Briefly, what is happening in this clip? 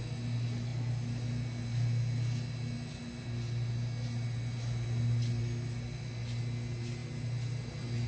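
Steady low electrical hum of refrigerated glass-door freezer cases, swelling and easing a little in loudness, with a few faint clicks.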